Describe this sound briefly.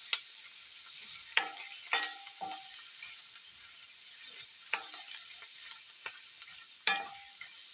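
Mushrooms, onions and meatballs sizzling in a cast iron skillet as a wooden spoon stirs them.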